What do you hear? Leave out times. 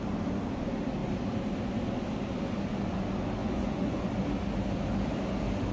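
Steady machine hum and rumble of a spray paint booth's ventilation running, with a low steady tone.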